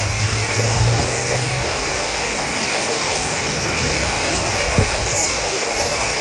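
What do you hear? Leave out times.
Creek water running steadily.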